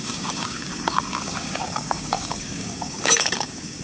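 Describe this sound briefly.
Aluminium tent-pole sections being handled and fitted together: scattered light knocks and clicks.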